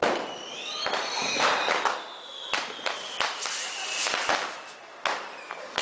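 Fireworks of a torito, a bull-shaped frame loaded with fireworks, going off. Rapid, irregular firecracker bangs and crackles mix with whistling rockets: one whistle rises about half a second in, and a long one slides slowly down over the next few seconds.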